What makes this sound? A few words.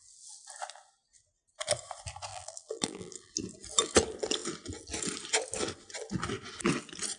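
eating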